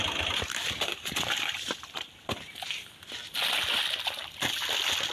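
A long-handled hoe chopping and scraping damp, muddy earth in irregular strokes, with a couple of sharp strikes.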